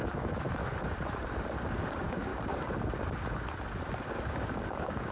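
A vehicle moving along a rough forest track: a steady low rumble with frequent small knocks and rattles.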